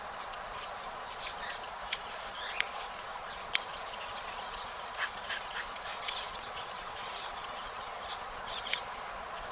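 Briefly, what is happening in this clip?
Domestic rabbit cropping and chewing grass.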